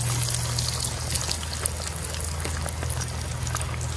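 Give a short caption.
Breaded fish fillets deep-frying in hot oil in a fryer basket: a steady bubbling sizzle full of fine crackles.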